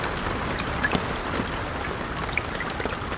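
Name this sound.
rain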